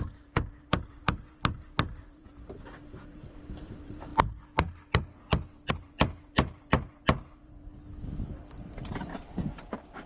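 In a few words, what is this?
hammer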